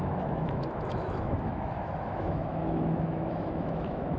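Steady low rumble of distant motor noise, with a faint hum running through it and a few faint high ticks about a second in.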